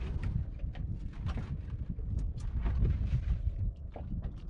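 Wind buffeting the microphone on an open-sea outrigger boat, a heavy uneven low rumble, with many small sharp knocks and splashes through it.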